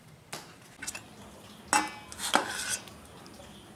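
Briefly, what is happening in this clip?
A few clinks of a metal spoon against metal dishes.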